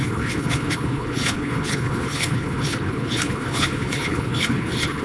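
Cotton swab rubbing in quick short strokes over the plastic skin of a 1/48 model aircraft wing, wiping off enamel panel-line wash: a faint, irregular run of small swipes and scratches, several a second.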